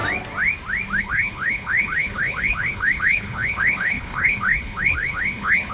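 Frogs calling at dusk: a chorus of short, rising whistled calls, several a second.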